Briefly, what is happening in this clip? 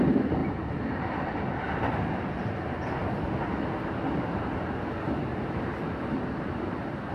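Kintetsu electric train running, heard from inside the car: steady running noise with wheel clickety-clack.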